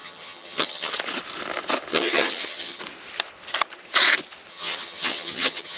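Irregular rustling and crackling scratches, with sharp clicks scattered through and a louder cluster of scratching a little after the middle.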